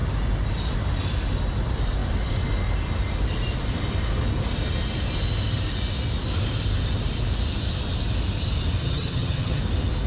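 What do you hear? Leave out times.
Freight train of autorack cars rolling past: a steady low rumble of wheels on rail, with high-pitched squeals coming and going several times.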